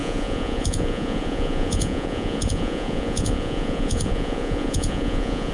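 A computer mouse button clicked about six times, roughly once a second. Each click is a quick, faint double tick of press and release.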